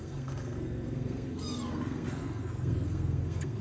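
A kitten gives one short, high meow a little before halfway through, over a steady low hum.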